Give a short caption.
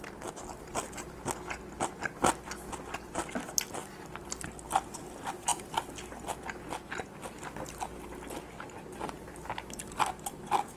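Close-miked chewing of pan-fried Spam and rice.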